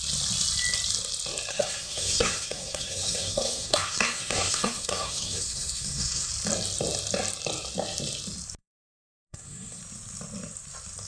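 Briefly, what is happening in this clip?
Chopped garlic, ginger and green chillies sizzling in hot oil in a clay pot, stirred with a wooden spatula that scrapes and clicks against the pot.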